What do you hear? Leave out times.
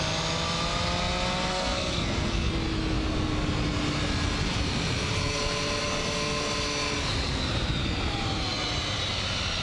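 Triumph Speed Triple's three-cylinder engine revving up and falling back again and again as the bike is ridden hard through a run of corners, its pitch sweeping up under throttle and down into each bend.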